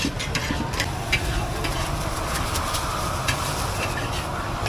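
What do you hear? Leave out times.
Metal spatulas and tongs clinking and scraping against a large steel wok.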